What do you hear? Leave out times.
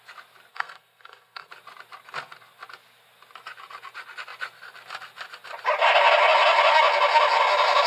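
Sugar glider crabbing: bursts of rapid clicking chatter.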